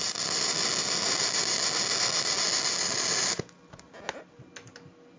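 Electric arc welding crackling, one continuous bead of about three and a half seconds that stops abruptly, as a seam is welded to seal a steel billet shut against oxygen; a few faint clicks follow.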